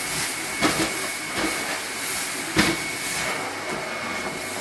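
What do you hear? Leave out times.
Carpet extraction wand running over carpet: a steady hiss of suction with a faint held whine, broken by frequent irregular knocks and clicks as the wand is worked back and forth.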